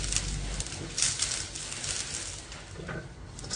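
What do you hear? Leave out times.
Fat sizzling in a hot aluminium wok as it is brushed around the pan.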